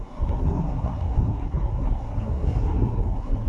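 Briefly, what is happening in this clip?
Wind buffeting the microphone while a mountain bike rides along a dirt road: a loud, steady rumble strongest in the low end, with no clear pitch.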